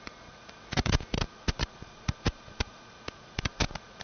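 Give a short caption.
Static hiss from an analog FPV goggle recording.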